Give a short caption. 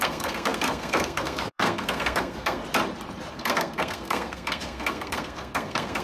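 Heavy hailstorm: hailstones pelting window glass and the ground in a dense, continuous clatter of countless small hits over the rush of the storm.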